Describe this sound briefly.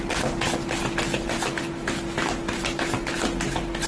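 A tarot deck being shuffled by hand.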